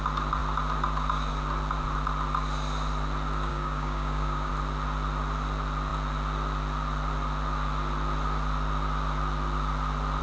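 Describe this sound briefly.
Steady low electrical hum with a constant hiss, the background noise of the recording setup.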